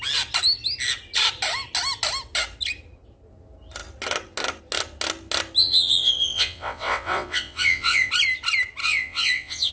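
Male Javan myna calling: rapid harsh clicking notes mixed with wavering, gliding whistles. There is a brief lull about three seconds in, and a run of repeated arched notes near the end.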